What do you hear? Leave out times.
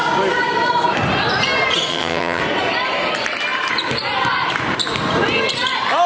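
Basketball game sound in an echoing gym: the ball bouncing on the hardwood under a steady mix of many voices from players, cheerleaders and spectators.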